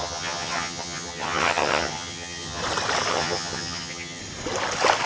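Leaves and branches rustling and swishing as a person pushes on foot through dense wetland shrubs. The sound comes in a few separate bursts, the last and sharpest near the end.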